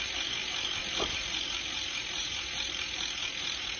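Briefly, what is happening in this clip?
MOB mountain-bike rear hub freewheeling: the pawls ratchet in a continuous fast, high-pitched buzz.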